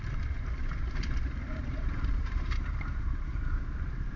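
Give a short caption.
Dirt bike engine running steadily at low throttle, with no hard revving, and a low wind rumble on the microphone.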